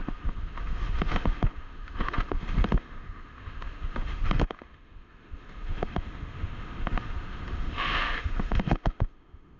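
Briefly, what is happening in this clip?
Enduro mountain bike descending rocky singletrack: tyres crunching over dirt and loose stones, with frequent knocks and rattles of the bike jolting over rocks, a low rumble throughout, and a few brief harsher scraping bursts.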